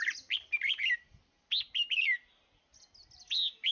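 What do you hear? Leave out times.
Red-whiskered bulbul singing.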